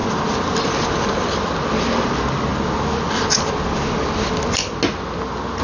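Scissors snipping through the wool yarn loops of a pompom: three short snips, one about three seconds in, then two close together about a second later.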